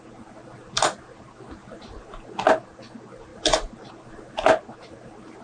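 Computer keyboard keystrokes, single sharp clicks about a second apart after a couple of faint taps at the start, as text is deleted one key at a time.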